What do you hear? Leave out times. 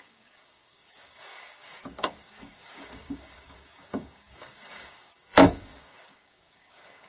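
Steel parts being handled and seated in a machine vise.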